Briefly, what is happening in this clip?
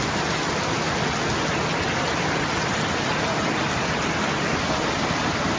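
Heavy rain falling steadily on a flooded street and standing water, a continuous even hiss with no breaks.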